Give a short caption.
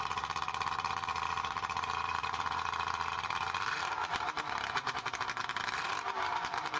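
Johnson 70 hp two-stroke outboard motor running steadily out of the water on flushing muffs fed by a garden hose.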